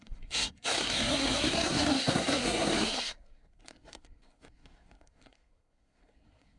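Cordless drill running for about two and a half seconds as it bores a hole into an RV's rubber roof, then dying away, with a click just before it starts and a few light clicks afterwards.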